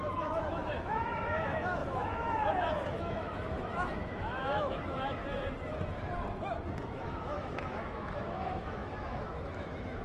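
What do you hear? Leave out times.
Hubbub of many voices talking and calling out at once in a crowded sports hall.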